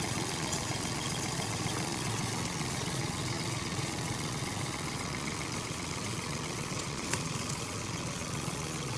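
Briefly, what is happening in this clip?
Fiat 480 Special tractor's three-cylinder diesel engine running steadily with an even, pulsing low rumble while the tractor strains on a chain to pull a tree out.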